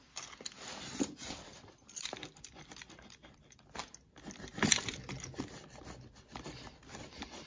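A bunch of keys jangling as one key is run along the packing tape of a cardboard shipping box to cut it open: irregular scraping and tearing strokes, with a louder one about halfway through.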